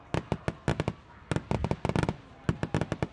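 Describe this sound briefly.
Wide starmine fireworks barrage.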